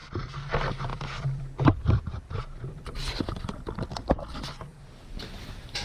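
Rustling and scraping of a Buffalo Tecmax shirt, a Pertex nylon shell with an acrylic pile lining, being pulled on over the head close to the microphone. Irregular sharp knocks and clicks of handling come through it, the loudest about one and a half seconds in.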